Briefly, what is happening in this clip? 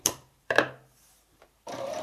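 Husqvarna electric sewing machine stitching a hem in cotton muslin in three runs.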